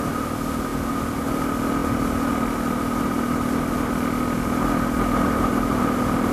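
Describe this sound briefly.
Yamaha M-Slaz single-cylinder motorcycle engine running steadily, holding one even pitch.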